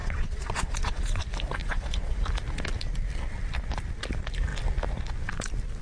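Close-miked wet chewing and lip-smacking of soft chocolate-glazed cake: a rapid run of sticky mouth clicks over a steady low rumble.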